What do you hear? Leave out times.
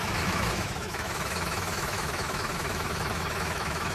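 Truck engine idling steadily, a low rough rumble.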